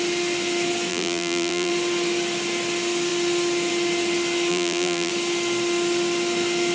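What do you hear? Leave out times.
Handheld mattress vacuum cleaner running steadily as it is moved over a mattress: an even motor whine that holds one pitch throughout.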